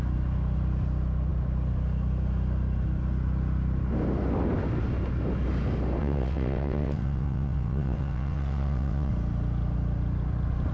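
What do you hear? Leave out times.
Motorcycle engine running steadily while riding, with wind rushing over the camera.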